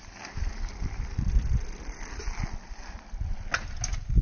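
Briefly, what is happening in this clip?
Mountain bike riding over brick paving, its tyres giving an uneven low rumble.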